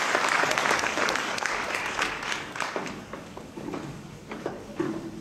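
Audience applauding, dying away after about three seconds into a few scattered claps.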